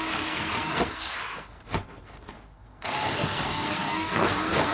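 Handheld electric rotary cutter whining as it slices through double-thickness cardboard. It runs for about a second and a half, stops, then starts cutting again about three seconds in.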